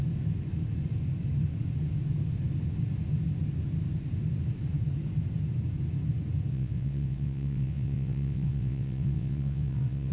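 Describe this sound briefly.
Airliner cabin noise during the climb after takeoff: the jet engines and rushing air make a loud, steady low rumble heard from inside the cabin.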